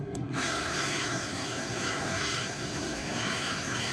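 Electric machine polisher running with a foam pad on painted motorcycle bodywork: a steady motor whir with the pad rubbing on the paint, starting about half a second in and stopping just before the end.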